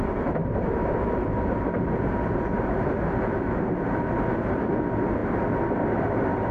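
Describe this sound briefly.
Keio 8000 series electric train running at speed, heard from inside the car: a steady rumble of wheels on rail with a thin whine that sinks slightly in pitch.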